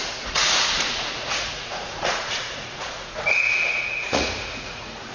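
Inline hockey play at the net: sticks clacking and sharp knocks and thuds of sticks, puck and skates, with a heavy thud about four seconds in. A referee's whistle blows one long steady blast starting about three seconds in, stopping play.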